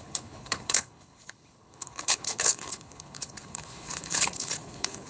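Plastic wrapping on a toy blind basket crinkling and tearing as it is cut and pulled open, in a string of short, irregular crackles.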